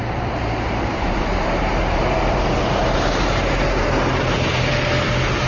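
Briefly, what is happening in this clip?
A motor vehicle passing by.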